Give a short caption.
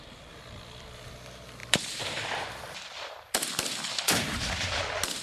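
Several sharp bangs of weapons fire.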